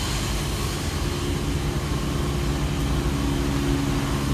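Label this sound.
machine hum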